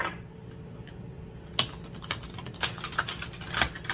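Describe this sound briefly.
An oracle card deck being shuffled by hand.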